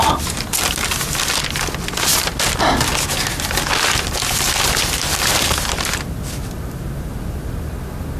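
Paper rustling and crinkling in irregular bursts as a letter is handled and opened, stopping about six seconds in.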